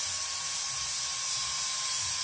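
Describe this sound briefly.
Handheld electric grinder running against metal.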